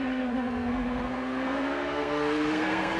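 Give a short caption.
Acura LMP2 prototype's V8 race engine heard from the cockpit at racing speed. It climbs in pitch through quick upshifts and holds high flat out.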